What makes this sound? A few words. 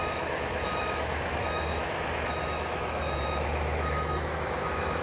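reversing alarm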